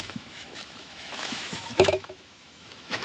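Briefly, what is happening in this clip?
A landed fish and its landing net being handled by the water's edge: rustling and irregular knocks.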